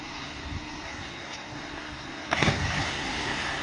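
A person plunging into a deep rock pool: one big splash about two and a half seconds in, over the steady rush of a small waterfall.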